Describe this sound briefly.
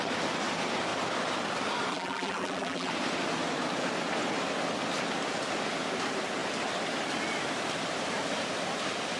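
Steady rushing water noise, even and unbroken.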